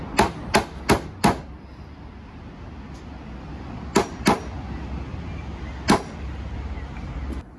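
Claw hammer driving pins through softwood door boards: a quick run of six sharp strikes, about three a second, then a pair of strikes and a last single strike a couple of seconds after that.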